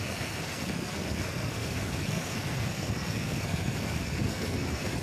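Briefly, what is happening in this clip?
Passenger boat's engine running steadily under way, with water rushing along the hull.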